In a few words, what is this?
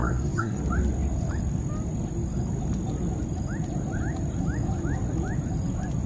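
animal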